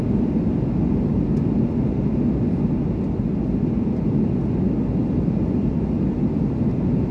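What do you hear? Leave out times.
Steady cabin noise of a jet airliner in flight, the low rush of engines and airflow heard from inside the passenger cabin.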